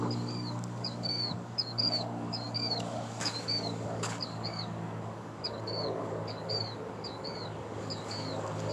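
A bird repeating a short, high two-part chirp about twice a second, over a steady low hum.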